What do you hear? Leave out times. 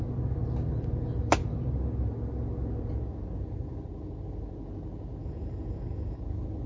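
Steady low rumble inside a car cabin.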